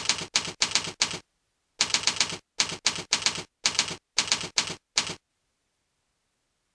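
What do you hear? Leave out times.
Typing: sharp clacking keystrokes with a typewriter-like sound, in quick runs of several keys with short pauses between words, and dead silence in the gaps.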